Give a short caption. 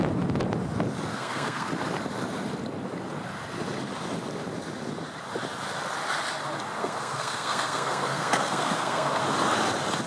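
Wind blowing across the microphone over choppy water and waves.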